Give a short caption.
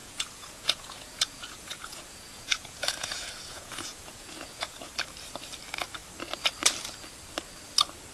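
Crisp crunching and chewing of roasted insects: irregular sharp crunches, sometimes in quick clusters, between softer chewing.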